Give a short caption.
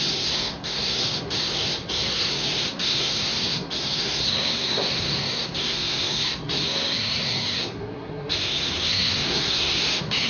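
Aerosol can of gloss black appliance epoxy spraying in a steady hiss.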